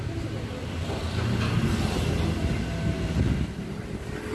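A motor vehicle engine running steadily, growing louder through the middle and easing off again near the end.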